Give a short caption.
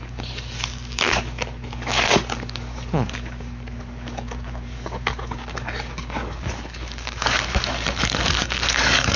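Parcel packaging being handled and unwrapped.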